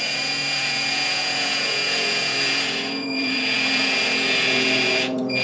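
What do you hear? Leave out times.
Cordless drill running steadily with a high motor whine as it drives a small screw into the rock-rail mount of an RC crawler chassis.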